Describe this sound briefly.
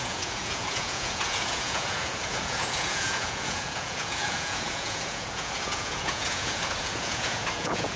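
Freight wagons of a long train rolling past, steel wheels clattering steadily over the rails, with a few sharp knocks and clanks along the way.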